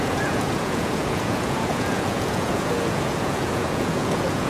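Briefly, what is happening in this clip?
Heavy rain falling steadily.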